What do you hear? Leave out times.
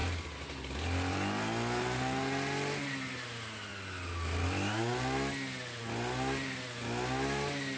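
Tanaka TBC-270 brush cutter's 27 cc two-stroke engine idling.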